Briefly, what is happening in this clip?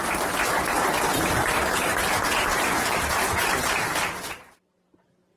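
Audience applauding.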